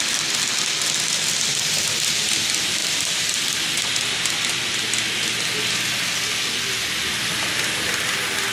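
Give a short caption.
HOn3-scale Blackstone model diesel locomotive running on the layout track.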